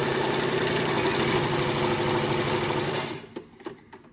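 Domestic sewing machine running under the foot pedal, stitching through fabric with a rapid, even rhythm, then stopping about three seconds in, followed by a few light clicks. Its feed dogs, just reset to the right height, are carrying the fabric through properly.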